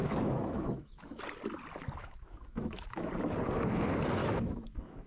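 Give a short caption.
Kayak being paddled.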